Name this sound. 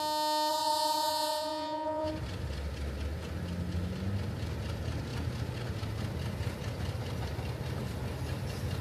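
diesel locomotive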